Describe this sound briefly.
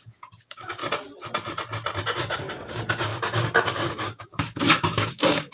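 A screwdriver tip scraping and scratching along the ribbed steel body of an AKM magazine, in rough strokes with short pauses between runs.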